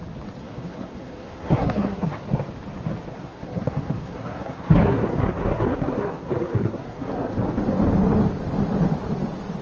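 Steady rain with thunder: two loud cracks, about one and a half and about four and a half seconds in, each rumbling away slowly.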